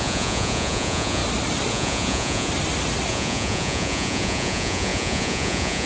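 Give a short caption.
Large waterfall: white water cascading over broad rock slopes, a loud, steady rush that never lets up.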